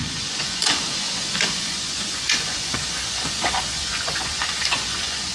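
Three sharp clicks less than a second apart, then a few faint ticks, as a mesh insect screen is fastened around a van's open rear hatch.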